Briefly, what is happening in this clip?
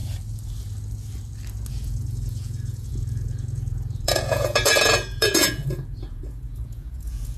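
A spoon stirring and scraping through mashed eggplant, tomato and egg in a metal pan over a wood fire, with the food sizzling and the spoon knocking the pan now and then.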